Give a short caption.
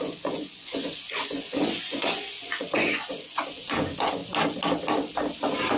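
Spatula scraping and chopping boiled potatoes against a nonstick kadhai in frying ghee, tomato and spices, with a light sizzle underneath.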